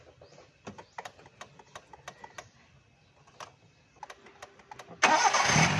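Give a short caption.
A few light clicks.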